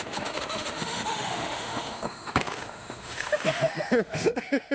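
Grave Digger RC monster truck driving over dirt: its electric motor whines and its tyres run over the gravel, with one sharp knock about two and a half seconds in. Voices are heard near the end.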